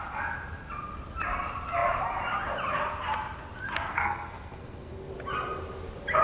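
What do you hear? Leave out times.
A pack of beagles baying on a rabbit's trail in a running chase, many voices at once.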